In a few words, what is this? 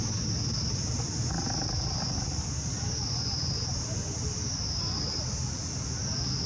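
insects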